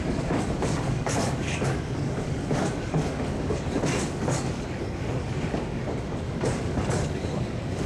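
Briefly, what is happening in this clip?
White Pass & Yukon Route narrow-gauge passenger train running, heard from aboard: a steady rumble with scattered clicks and clacks of the wheels on the rails.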